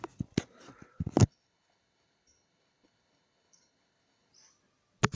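A few sharp clicks and knocks in the first second and a half from a New Holland T6010 tractor's tilting steering column being released, swung and locked into place. The engine is off. Then a few faint high chirps, and a short clatter about five seconds in.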